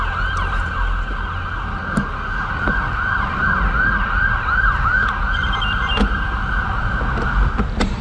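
Ambulance siren in a fast yelp, about three rising-and-falling sweeps a second, cutting off suddenly about eight seconds in. A steady low rumble of wind and road noise runs under it.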